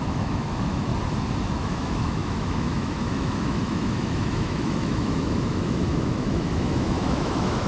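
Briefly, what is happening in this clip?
Heavy surf breaking and washing up a sandy beach: a continuous rushing roar that slowly swells and eases as the waves come in.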